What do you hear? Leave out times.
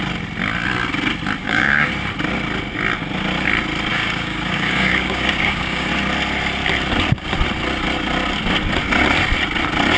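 Dirt bike engine running and revving up and down as the bike rides over a rough dirt trail, with rattles and knocks from the bike over bumps.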